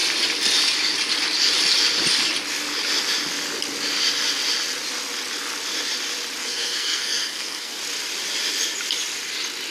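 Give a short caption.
A bicycle riding over brick street paving.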